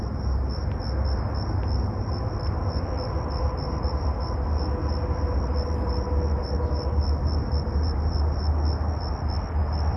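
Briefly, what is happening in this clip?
Crickets chirping in a continuous, fast-pulsing high trill over a low steady rumble.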